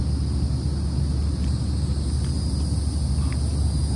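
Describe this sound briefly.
A steady, high-pitched chorus of insects chirring, over a low steady rumble.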